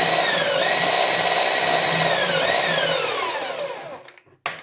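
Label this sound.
hand blender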